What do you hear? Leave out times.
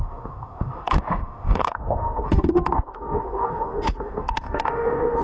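Muffled underwater water noise picked up by a submerged camera, with water gurgling and sloshing around it and sharp clicks and knocks coming often and irregularly.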